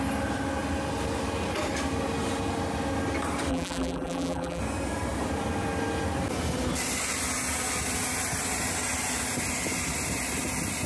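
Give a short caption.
Aluminium die-casting shop machinery running with a steady low hum, a hiss and scattered metal knocks and clanks.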